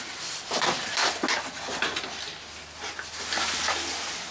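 Kitchen items handled on a table: a few sharp clicks and knocks in the first second and a half, then a soft scraping rustle of a spoon in a paper carton of baking ingredients around three to four seconds in.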